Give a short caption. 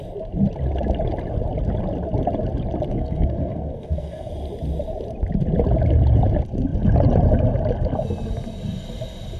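Scuba divers breathing underwater.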